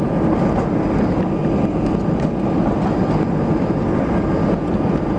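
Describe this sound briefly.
Jet airliner's engines at takeoff power heard from inside the cabin, a loud steady rushing noise with faint high whine tones, through the takeoff roll and lift-off.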